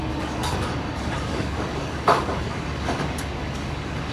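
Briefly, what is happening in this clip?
Stainless steel kitchenware clanking.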